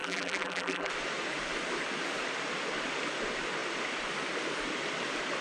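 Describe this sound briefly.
Steady, even rush of a small woodland creek flowing, unchanging throughout.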